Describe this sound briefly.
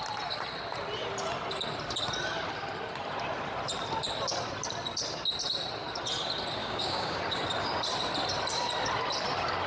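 Basketballs bouncing on a hardwood-style indoor court with repeated dribbles and sneakers squeaking, amid voices of players and onlookers, all echoing in a large hall.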